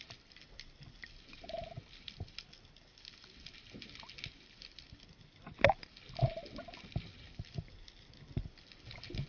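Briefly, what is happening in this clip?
Muffled underwater sound picked up by a GoPro in its housing just below the surface: scattered small knocks and clicks with a few short gurgles.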